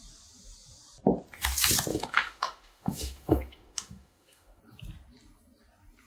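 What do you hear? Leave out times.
Silicone ice pop mold being bent and peeled away from frozen ice cream bars, giving squelching, sucking creaks as the silicone pulls free.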